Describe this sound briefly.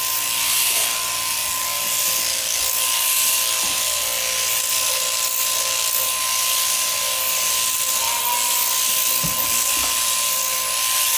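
Mechanical sheep-shearing handpiece on a drive shaft, running with a steady high whine as it cuts through a sheep's fleece.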